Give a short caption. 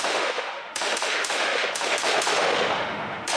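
Zastava ZPAP M90PS rifle in 5.56 NATO fired rapidly in semi-automatic, about twenty echoing shots in quick uneven strings.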